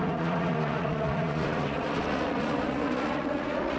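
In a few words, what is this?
turboprop aircraft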